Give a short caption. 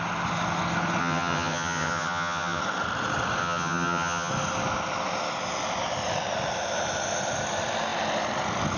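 Radio-controlled model helicopters running: a steady high whine over rotor and motor noise, which sweeps slowly up and down in pitch as one flies back and forth overhead.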